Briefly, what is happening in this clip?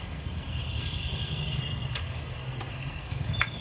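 Street traffic.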